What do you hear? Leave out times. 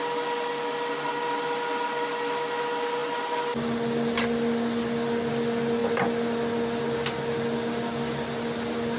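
A steady low hum with a few sharp clicks.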